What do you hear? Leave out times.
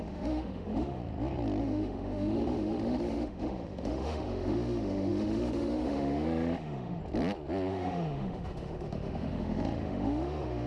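Motocross bike engine heard close up from a camera mounted on the bike, revving up and dropping back over and over as the rider accelerates, shifts and rolls off through the corners and jumps.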